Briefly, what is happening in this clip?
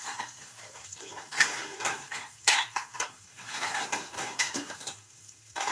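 Metal utensils clinking and scraping against a metal cooking pan in irregular bursts, over the faint sizzle of sliced onions and green chillies frying in oil.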